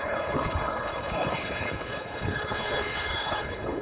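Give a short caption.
Show trucks driving past in a convoy, sounding their air horns.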